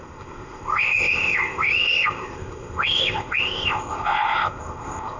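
Goats bleating: two pairs of high, drawn-out calls, then a short quavering bleat near the end.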